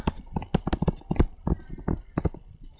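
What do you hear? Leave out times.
A pen stylus tapping and scraping on a tablet's writing surface while handwriting words, an irregular run of short, sharp taps.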